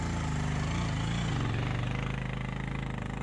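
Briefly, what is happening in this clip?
Motorcycle engine labouring up a steep dirt track with two riders aboard.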